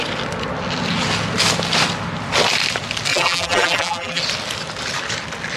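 A series of irregular crunching and rustling sounds from garden plants and soil being moved through or handled, bunched in the middle, over a faint steady low hum.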